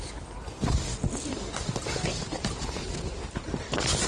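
Scattered short knocks and thumps, the loudest about a second in and another right at the end, over a faint low rumble and faint voices.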